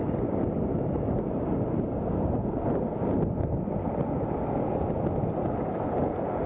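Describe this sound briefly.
Wind buffeting an action camera's microphone on an electric scooter riding along at speed: a steady, loud rush with no breaks.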